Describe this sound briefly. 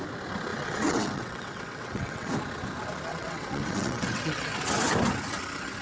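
Truck engine running amid street noise.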